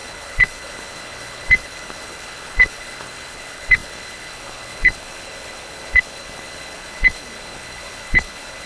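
Underwater acoustic pings, as from a sonar or a torpedo's locating pinger: nine short, high tones, one about every second, evenly spaced.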